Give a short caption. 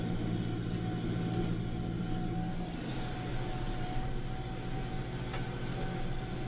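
Same Dorado 3-90 tractor's diesel engine running steadily under load while pulling a plough, heard from inside the cab, with a steady high whine over the engine sound.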